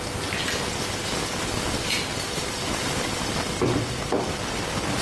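Salted water with olive oil boiling in a stainless-steel saucepan on a gas hob, a steady bubbling hiss. A few light knocks sound about two and four seconds in.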